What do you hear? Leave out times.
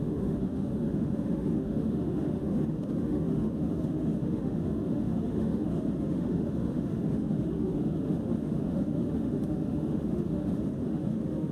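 Jet airliner's engines at takeoff thrust heard from inside the passenger cabin.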